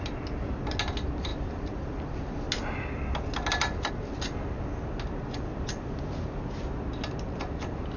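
Hand wrench working the old exhaust flange bolts on a Harley-Davidson motorcycle engine as they are loosened, giving scattered metallic clicks and clinks, a couple ringing briefly about three and a half seconds in. A steady low hum runs underneath.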